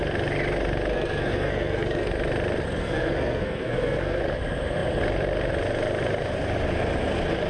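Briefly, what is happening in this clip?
Racing kart engine running hard, heard from the driver's seat, its pitch rising and falling with the throttle.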